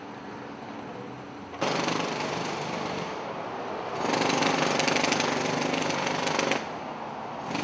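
Pneumatic jackhammer hammering in three bursts of rapid, even blows, each a couple of seconds long, starting and stopping abruptly over steady street noise.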